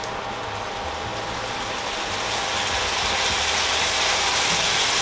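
Rice sizzling in a frying pan on an induction hob, a steady hiss with fine crackle that grows a little louder after the halfway point.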